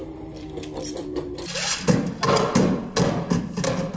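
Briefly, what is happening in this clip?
Three Beyblade Burst Dynamite Battle spinning tops whirring and clashing in a clear plastic stadium: rapid, irregular clacks and rattles of the tops striking each other and the stadium wall.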